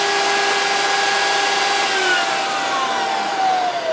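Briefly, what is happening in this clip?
Woodshop power tools running in turn: a sliding miter saw, a table-mounted router and a Festool dust extractor.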